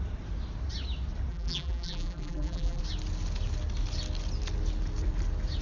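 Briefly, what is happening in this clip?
Small garden birds chirping in short repeated notes.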